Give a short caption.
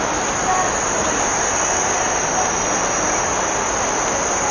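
Steady, unbroken high-pitched insect chorus of summer crickets or cicadas, with faint distant sounds beneath it.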